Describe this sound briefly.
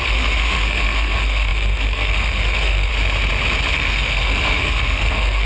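Cessna 180 floatplane's engine and propeller, a loud, steady drone.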